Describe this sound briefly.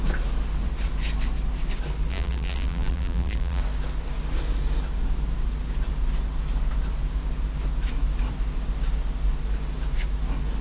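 Hake brush dabbing and stroking on watercolour paper: a run of many short brushing strokes, over a steady low hum.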